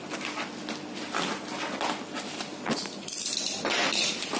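Plastic parcel wrapping crinkling and crackling as a utility knife slits it open, with a louder stretch of rustling about three seconds in as the wrapping is handled.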